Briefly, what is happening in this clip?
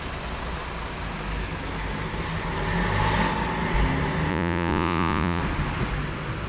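Road traffic on a rain-soaked road, tyres hissing on the wet surface.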